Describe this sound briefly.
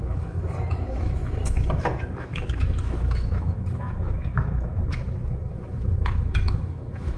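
Korean metal spoons and chopsticks clinking and tapping against a stone pot, small metal bowls and a plate during a meal, in many scattered short clicks. A steady low hum runs underneath.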